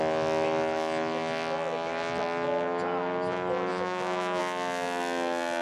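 Showcat biplane's radial engine and propeller droning steadily under aerobatic power, the pitch sagging slightly toward the end.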